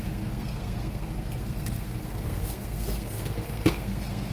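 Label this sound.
bus engine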